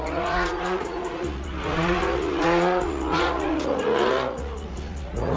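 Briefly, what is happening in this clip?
Car doing donuts: the engine revs up and down over and over while the tyres squeal and skid on the pavement. A steady thumping bass beat runs underneath.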